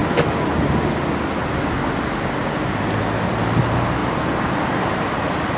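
Steady road traffic: cars and other motor vehicles running on the road, with a low engine hum under the tyre noise.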